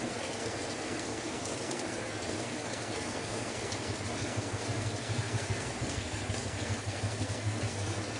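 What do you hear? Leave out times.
Heavy rain pouring steadily, a dense hiss of drops hitting roofs and the ground.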